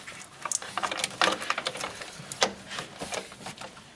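Plastic wiring connectors and wire being handled by hand, with irregular clicks and rustling, about four sharper clicks among them, as the headlight harness plug is brought to an HID ballast to be connected.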